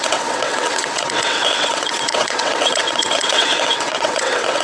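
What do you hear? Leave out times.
A moving bicycle's rapid mechanical ticking and rattling.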